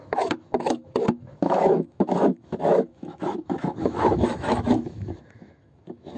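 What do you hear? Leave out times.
Hive scraper rasping against the inside wood of an empty beehive body in quick repeated strokes.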